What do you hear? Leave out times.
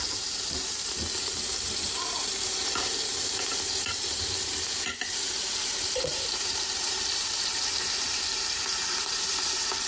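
Whole duck browning in butter in an Instant Pot's stainless steel inner pot on sauté mode, sizzling steadily.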